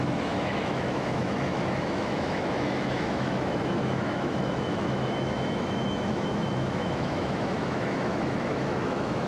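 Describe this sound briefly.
Loud, steady industrial noise from an ISASMELT lead smelting furnace being tapped: a continuous hiss over a low hum.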